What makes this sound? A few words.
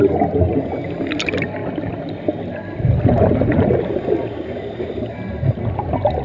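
scuba bubbles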